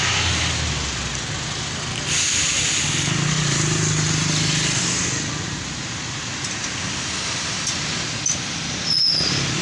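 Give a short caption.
Road traffic going past, with motor vehicles and motorcycles rising and fading over a steady street rumble.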